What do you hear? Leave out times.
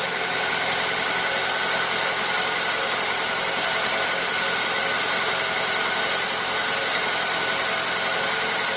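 Four-cylinder car engine idling steadily with the air conditioning running, with several steady high tones over the engine noise.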